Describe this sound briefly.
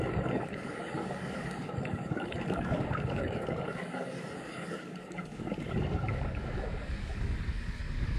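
Muffled underwater bubbling and rushing of scuba divers' exhaled bubbles, heard through a camera housing.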